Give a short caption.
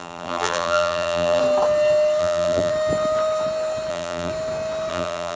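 JLG 1930ES electric scissor lift driving, its motor whine gliding up and down in pitch among clicks and knocks.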